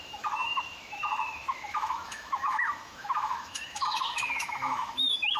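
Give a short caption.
White-rumped shama calling.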